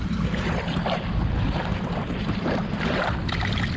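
Steady low outdoor rumble, either wind on the microphone or a distant motor, with a few brief soft noises, the clearest a little after three seconds in.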